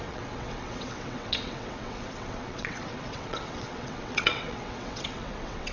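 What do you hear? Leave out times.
Chopsticks and spoon clicking lightly against plate and bowl a few times.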